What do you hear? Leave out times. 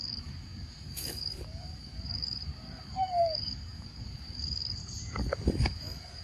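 An insect holds a thin high note, pulsing in short regular chirps and later running unbroken, over a low rustle.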